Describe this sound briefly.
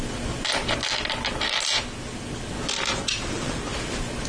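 Plastic LEGO pieces clicking and clattering as small parts are handled and pressed onto a brick-built model. The clicks come in several short runs.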